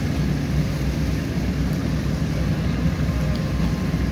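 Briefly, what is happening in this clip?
Motorboat engines running steadily in a low drone, mixed with wind and water noise.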